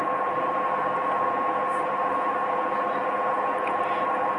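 Steady background hum and hiss with a constant high tone, with no distinct events: electrical hum and room tone.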